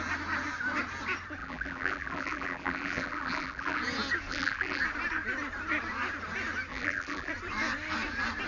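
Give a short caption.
Flock of domestic ducks and geese calling continuously, a dense mix of honking and quacking.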